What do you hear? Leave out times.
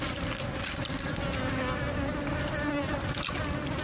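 An insect buzzing steadily, with sharp clicks and scrapes as a knife cuts crisp grilled fish skin against a wire grill rack.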